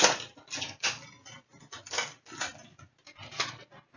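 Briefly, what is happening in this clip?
Upper Deck hockey trading cards being flicked through and a foil pack wrapper handled.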